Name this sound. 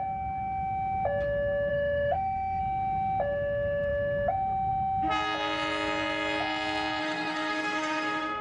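level crossing alarm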